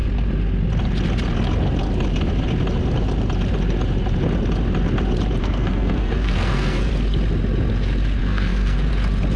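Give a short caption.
A small fishing boat's engine running steadily, with water sloshing along the hull and a few brief knocks.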